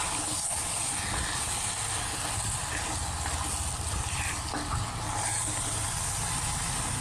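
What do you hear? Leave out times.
Chicken pieces in masala sizzling in a pressure cooker on low heat with no water added, stirred with a spatula that scrapes and knocks against the pot now and then.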